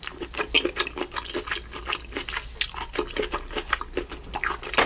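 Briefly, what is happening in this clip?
Wet chewing and lip-smacking of boiled shrimp in butter sauce: dense small clicks and squishes throughout.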